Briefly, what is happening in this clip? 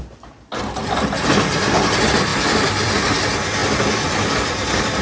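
An old cast-iron ice shaving machine spins a block of ice against its blade and shaves it into a bowl, with a steady grinding whirr.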